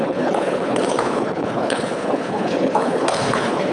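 Table tennis rally: the ball clicking sharply off bats and table, about seven hits at an uneven pace, over steady background noise.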